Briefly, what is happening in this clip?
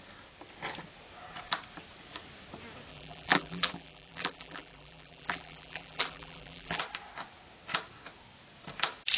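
Kitchen knife chopping green papaya on a cutting board.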